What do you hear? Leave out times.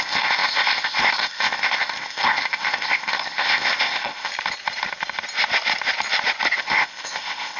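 Mountain bike rolling over a gravel track: the tyres crunch on loose stones and the bike rattles, a dense stream of irregular clicks and knocks.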